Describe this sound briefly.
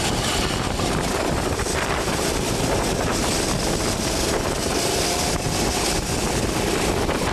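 Go-kart engine running hard at racing speed, recorded onboard, its pitch rising and falling with the throttle under steady, heavy wind noise on the microphone.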